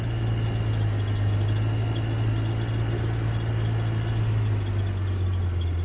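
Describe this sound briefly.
Heavy construction-vehicle engine running steadily: a deep, even rumble with a thin high whine above it.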